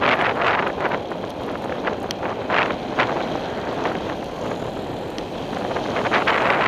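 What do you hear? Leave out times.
Wind rushing over the microphone of a camera on a moving bicycle, mixed with road and traffic noise, with short knocks now and then from bumps in the road.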